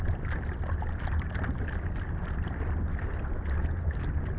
Lithuania, inside small dam
Beyond white noise. Small dam recorded with two mics at once: hydrophone submerged and geophone just on earth on water line.